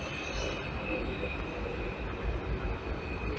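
Alstom AS-02 metro train running past along the platform as it enters the station: a steady, dense rumble of wheels and running gear with a steady high tone above it.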